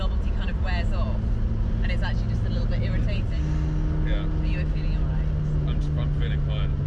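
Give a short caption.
McLaren 570S Spider's twin-turbo V8 running under way with the roof down, over steady wind and road noise.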